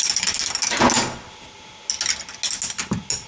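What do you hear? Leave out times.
K'nex ball machine running: plastic balls rolling and rattling along plastic tracks, with many sharp irregular clicks and knocks as balls drop and the plastic parts move.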